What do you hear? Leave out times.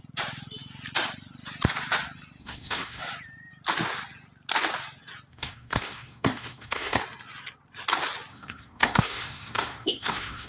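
Motorcycle engines.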